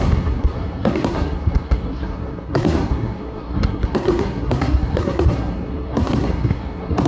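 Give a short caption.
Aerial fireworks shells bursting in quick succession.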